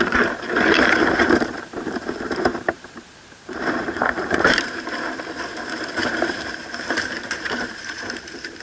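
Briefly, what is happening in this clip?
Lace monitor moving over dry leaf litter close to the camera: irregular crackling rustles and scrapes.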